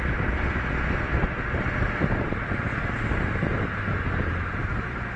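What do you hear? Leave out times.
Renault Mégane RS 250 Cup's turbocharged 2.0-litre four-cylinder under hard acceleration on track, its note climbing through the revs.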